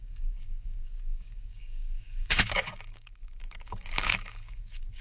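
Lawn sprinkler water spraying and spattering around a handheld action camera, over a steady low rumble of wind and handling on the camera. Two short loud bursts of noise come about two and three and a half seconds in.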